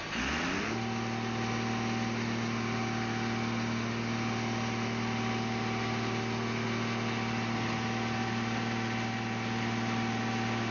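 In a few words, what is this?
car crusher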